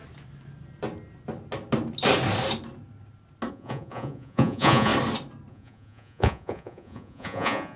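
Handling noise as a sheet-metal gas-furnace access panel is unlatched and pulled off: scattered clicks and knocks, a few short scraping rushes, and one sharp knock about six seconds in.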